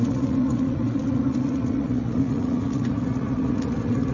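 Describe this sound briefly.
Steady motor hum from a running Pit Boss Pro Series 1600 wood pellet grill, most likely its fan. The pitch stays constant throughout.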